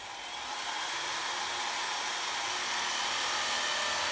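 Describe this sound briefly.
Corded electric drill boring into a concrete wall, running steadily with a motor whine.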